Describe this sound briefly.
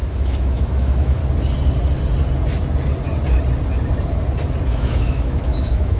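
Cabin noise inside a moving Mercedes-Benz O500R 1836 coach: a steady low rumble of engine and road.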